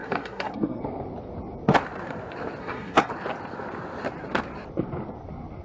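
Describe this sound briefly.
Skateboards on concrete: wheels rolling and grinding along, with sharp wooden clacks of boards popping and landing about half a dozen times.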